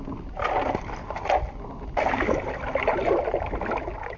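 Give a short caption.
Handling sounds and water splashing in an ice-fishing hole as a black crappie is let go back down it, in a few uneven bursts.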